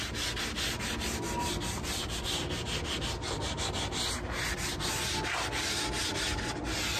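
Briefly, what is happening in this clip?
Hand sanding the edge of a pine board with a sanding disc held in the fingers: quick back-and-forth scraping strokes of abrasive on wood.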